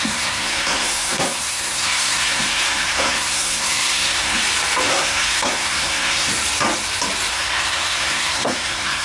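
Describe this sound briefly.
Shredded cabbage, carrots and meatballs sizzling in oil in a wok on fairly high heat while a spatula scrapes and turns them: a steady sizzle broken by irregular clicks of the spatula against the pan.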